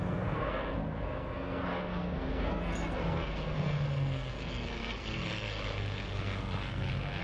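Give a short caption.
De Havilland Mosquito's twin Rolls-Royce Merlin V12 piston engines running loudly and steadily in flight.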